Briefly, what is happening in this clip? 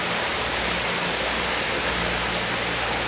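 Steady rush of water running into and through a live-bait holding tank, with a low hum underneath.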